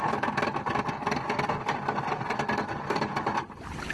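Yamaha 225 outboard motor running on a moving inflatable boat, with a scatter of irregular sharp knocks and clicks, fading a little near the end.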